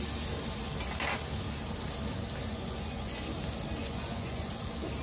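Meat sizzling steadily on a tabletop Korean barbecue grill pan, with a short knock about a second in.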